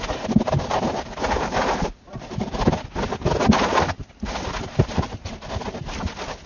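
Cloth wiping a car's plastic dashboard: soft, patchy rubbing with a few light knocks, the sharpest about three and a half seconds in.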